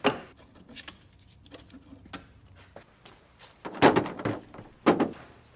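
Knocks and clatter of tools and metal being handled, with a cluster of louder thunks and clanks about four to five seconds in.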